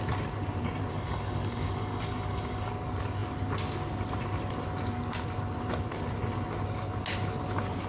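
Hands working the top of a plastic self-heating meal pouch through a cloth towel, trying to zip it shut: a few sharp plastic clicks, the loudest about six and a half seconds in, over a steady low hum.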